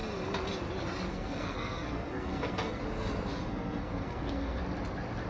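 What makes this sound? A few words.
spoon and pan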